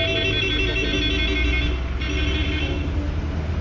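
A phone ringtone with a high, warbling trill rings for about two seconds, pauses briefly, then rings again for under a second. A low steady rumble runs underneath.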